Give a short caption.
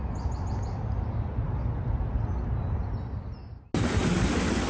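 Outdoor ambience: a steady low rumble with a few short bird chirps.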